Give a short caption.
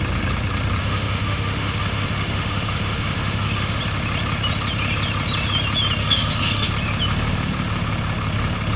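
A Fiatagri 110-90 DT tractor's six-cylinder diesel engine running steadily.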